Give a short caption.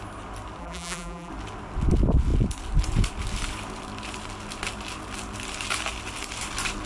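Bubble wrap and a plastic courier bag crinkling and crackling as a bubble-wrapped box is pulled out and handled.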